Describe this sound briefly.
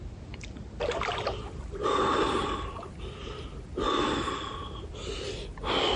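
A man's faint, heavy gasping breaths as he stands chest-deep in a mountain lake.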